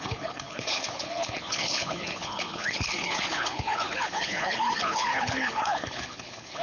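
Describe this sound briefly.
Futsal match on an asphalt court: sharp kicks of the ball.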